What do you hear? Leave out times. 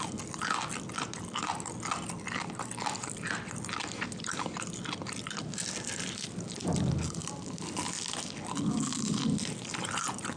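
Close-miked crunching and chewing of freshly fried, crisp-skinned fried chicken: many sharp, crackly bites through the batter, with chewing between them.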